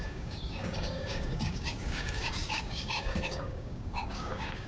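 A small dog panting hard with quick, uneven breaths.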